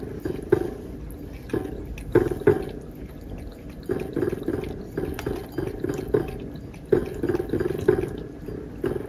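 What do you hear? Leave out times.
A cat lapping water from a bowl: quick, even wet laps in runs, broken now and then by short pauses.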